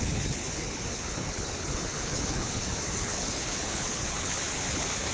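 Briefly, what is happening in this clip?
Floodwater of the overflowing Tapi river rushing and churning over a weir in a steady wash of water noise, with wind buffeting the microphone in low gusts.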